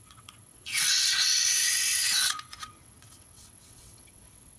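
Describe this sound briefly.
Metal clicks and clinks as the fold-out pot supports of a portable butane camping stove are opened and a gas cartridge is handled.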